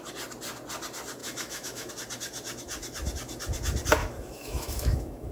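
An ink blending tool rubbed over the edges of a paper tag in rapid, even strokes, a faint scratchy swishing that distresses the tag with ink. In the last couple of seconds come low thuds and one sharp tap as the tool and paper are handled on the table.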